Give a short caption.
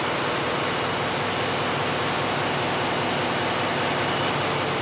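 Large diesel engine running steadily: a loud, even drone with many steady tones.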